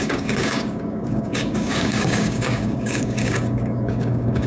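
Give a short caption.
Cockatoo tearing and shredding a cardboard box with its beak: irregular bouts of ripping and crackling, with short pauses between them.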